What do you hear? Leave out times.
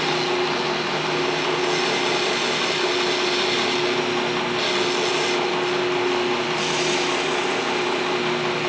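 Knife-making belt grinder running with a steel knife blank pressed against the moving abrasive belt at the contact wheel. A steady motor and belt hum sits under the hiss of the belt grinding metal.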